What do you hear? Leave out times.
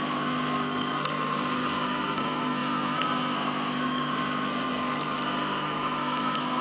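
Aquarium equipment humming steadily, a constant motor-like drone with several held tones and an even hiss over it.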